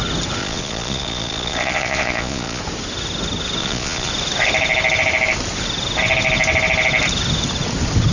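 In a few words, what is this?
frog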